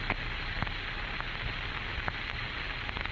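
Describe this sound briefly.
Open radio channel of the Mercury capsule's air-to-ground voice link between transmissions: steady static hiss with scattered crackles and clicks.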